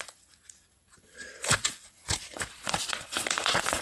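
Thin plastic Whirl-Pak stand-up bag being unrolled and unfolded by hand, crinkling and crackling. It starts faintly about a second in and grows busier toward the end.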